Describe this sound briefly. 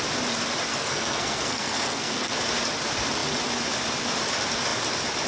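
Heavy rain falling on forest trees and leaves, a dense steady hiss.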